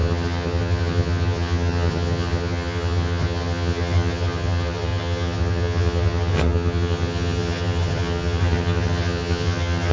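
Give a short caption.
Diesel engine of a Zoomlion crawler excavator running steadily as it digs and swings rock, its pitch wavering a little with the load, with a few short knocks scattered through.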